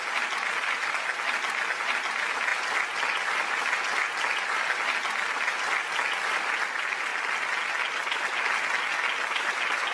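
Sustained applause: many hands clapping steadily.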